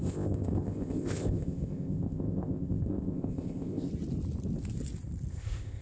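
Wind buffeting the camera microphone: a steady low rumble with no distinct events.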